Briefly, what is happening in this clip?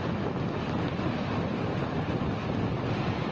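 Steady rushing wind on the microphone from a moving bus window, mixed with the hiss of heavy rain and road noise.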